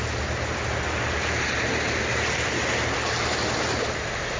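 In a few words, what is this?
sea waves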